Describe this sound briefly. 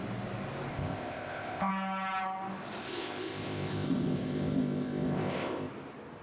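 Heavy trucks' diesel engines running loudly through open exhaust pipes.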